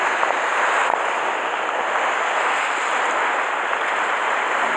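Steady wash of sea surf breaking against shore rocks, with one sharp click about a second in.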